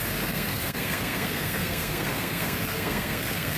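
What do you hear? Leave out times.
Automated minifigure assembly machinery running, a steady mechanical clatter with many small rapid clicks as the carriers index and the grippers work.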